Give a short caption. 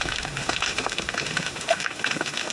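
Underwater crackle recorded from a camera on the seabed: a dense, irregular patter of small clicks.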